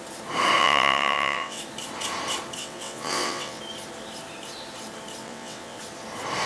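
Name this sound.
breathing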